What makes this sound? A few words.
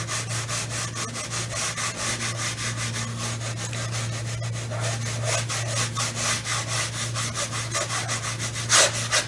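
paintbrush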